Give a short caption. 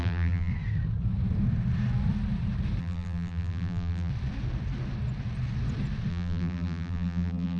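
Airflow buffeting an action camera's microphone in flight under a tandem paraglider: a loud, steady low rumble.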